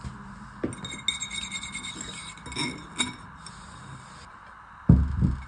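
Small wire whisk clinking lightly against a ceramic bowl as beaten eggs are stirred. About four and a half seconds in, a plate is set down with a dull thud, the loudest sound.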